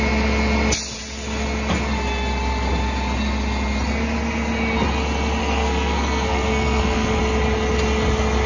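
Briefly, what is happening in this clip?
Mack rear-loader garbage truck's diesel engine running at steady raised revs.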